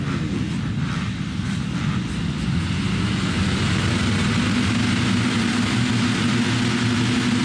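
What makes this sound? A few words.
motorcycle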